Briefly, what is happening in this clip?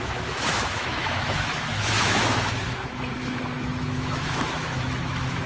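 A distant motorboat engine drones steadily.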